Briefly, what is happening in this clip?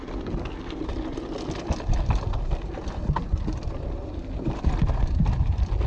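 Orbea Alma mountain bike ridden over rocky trail: tyres on dirt and rock, with the bike clattering and knocking over the bumps.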